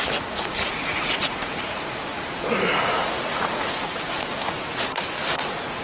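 Footsteps and rustling in dry leaf litter, then two sharp metallic clicks about half a second apart: the bolt of a Krico .22 LR rifle being worked.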